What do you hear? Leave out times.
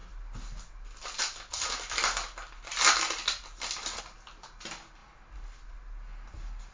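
A stack of baseball cards being handled and slid through the hands.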